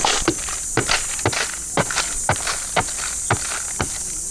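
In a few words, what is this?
hoe digging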